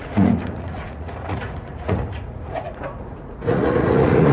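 Lit charcoal tipped out of a metal chimney starter into a charcoal grill: a metal clank about half a second in, scattered small clicks of coals, then a louder grating stretch lasting about a second near the end.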